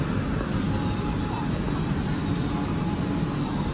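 City street ambience: a steady traffic rumble with passers-by talking, and a short hiss under a second in.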